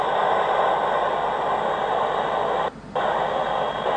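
Static hiss from the space station's ham radio receiver, steady and even with no voices, cutting out briefly about three seconds in.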